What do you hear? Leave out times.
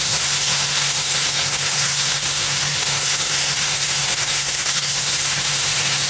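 Stick-welding arc on steel pipe with a cellulose-coated 6010/8010 electrode.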